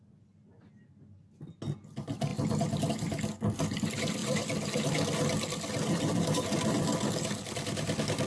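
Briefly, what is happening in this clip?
Metal wire whisk beating a soapy shower-cream mixture in a glass bowl: rapid clattering strokes of the whisk against the glass as the liquid is whipped into foam.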